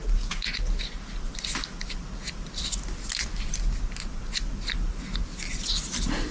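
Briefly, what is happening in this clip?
Irregular small clicks and snips of fly-tying work at the vise, as tools and materials are handled, over a low steady hum.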